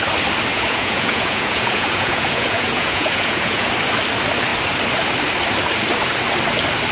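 Steady rushing of a small rocky freshwater stream flowing over stones.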